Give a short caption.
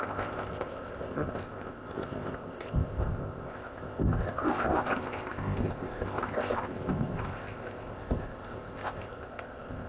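Wind buffeting the microphone and water sloshing against a small boat.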